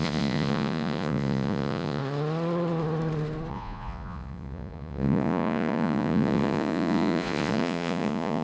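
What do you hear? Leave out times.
Rally cars driven flat out on a loose dirt stage, passing one after another in short clips. Their engines rev up and drop back through gear changes, and the tyres slide in the dirt.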